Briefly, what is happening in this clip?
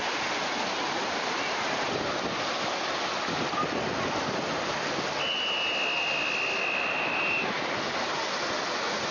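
Ocean surf breaking and washing in over the shallows, with wind buffeting the microphone.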